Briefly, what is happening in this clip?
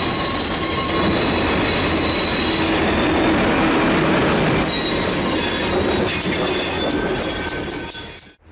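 Passenger train passing close by, its wheels clattering on the rail and giving off high, thin squealing tones.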